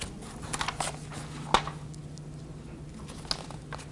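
Sheets of paper being shuffled and rustled at a lectern, with one sharp knock about one and a half seconds in, over a low steady hum.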